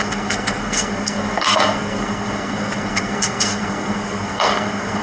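Kitchen knife cutting slices off a peeled raw green mango held in the hand: faint crisp cuts, with two louder clacks against the plate, about two seconds in and again about four and a half seconds in. A steady low hum runs underneath.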